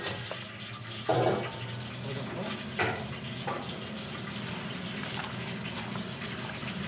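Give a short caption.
Gloved hands mixing marinated duck pieces with flour in a stainless steel bowl: wet squelching of the coated meat, with a few sharper knocks against the bowl.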